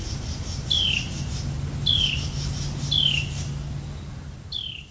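A bird calling: four short chirps that each slide downward, spaced about a second apart, faint against a low background.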